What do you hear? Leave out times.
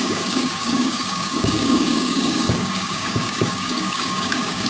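Water from a bathroom tap running steadily onto a shoe in the sink while a brush scrubs the shoe.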